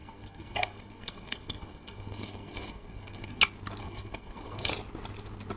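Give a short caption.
Close-miked eating of noodle soup: chewing and slurping noodles, with many small clicks of forks and spoons against the bowls and a few longer slurps. A steady low hum runs underneath.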